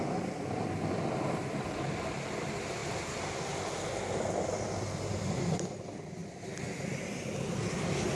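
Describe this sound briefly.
Traffic on a snow-covered road: vehicles passing on the wet snow.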